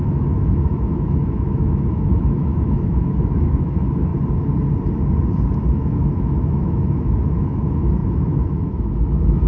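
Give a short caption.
Steady cabin drone inside a Boeing 737-800 airliner: a deep, even rumble from the running CFM56 engines and air.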